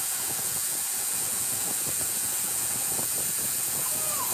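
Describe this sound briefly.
Angle grinder running with its abrasive disc pressed against a metal hydraulic-jack shaft turning in a lathe, a steady high grinding hiss with a thin motor whine.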